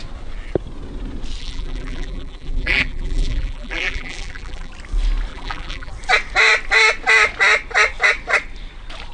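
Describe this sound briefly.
Duck quacking.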